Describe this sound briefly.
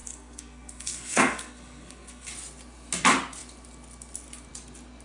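Chef's knife trimming a whole onion on a plastic cutting board.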